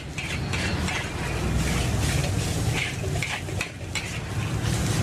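Fried rice sizzling in a large steel wok while a long metal spatula stirs and tosses it, scraping and clinking against the pan again and again, over a steady low hum.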